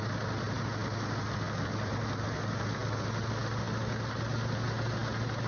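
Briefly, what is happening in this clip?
Powertrac Euro 50 diesel tractor engine running steadily under load while it drives a Jagatjit straw reaper through the PTO, mixed with the whirr of the reaper's cutter and blower. The drone is loud and even.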